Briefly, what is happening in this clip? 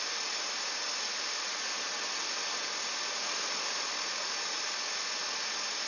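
Fairchild J44 turbojet running steadily on a test stand: a loud rushing jet noise with a high, steady whine on top.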